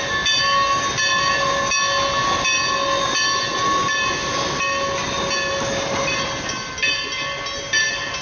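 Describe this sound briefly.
Alco steam locomotive No. 11 running with its passenger train, a fast, even rhythm of strokes.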